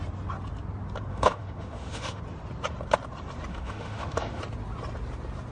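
A few sharp clicks and light rustling as small parts, a screw and a plastic mount, are picked up and handled, over a low steady hum. The loudest click comes about one and a half seconds in, with scattered smaller ones after.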